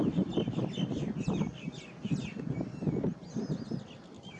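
Small birds chirping and twittering again and again, with quick falling notes, over a loud, choppy low rumble.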